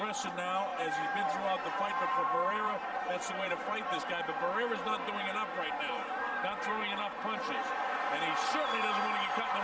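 A man speaking continuously: TV boxing commentary running over the broadcast feed.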